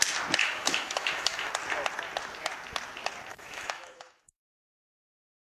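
Audience applauding. The claps thin out and fade over about four seconds, then the recording cuts off suddenly into silence.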